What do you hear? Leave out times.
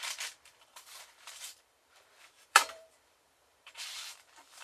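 Hand-work with paper and boards at a workbench.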